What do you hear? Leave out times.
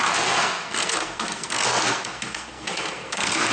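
Epson XP-2100's plastic side panel being pressed onto the printer body: several short bouts of plastic-on-plastic scraping, with clicks as it is worked into place.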